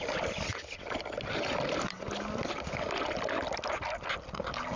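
A young calf sucking hard on a milk bottle's nipple, recorded right at the bottle: wet slurping and gurgling of milk, with many irregular sharp clicks as it pulls and sucks.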